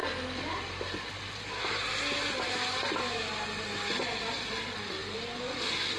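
Wooden spoon stirring cauliflower curry in a stainless-steel pot on a gas burner, knocking against the pot several times over the curry's steady sizzle.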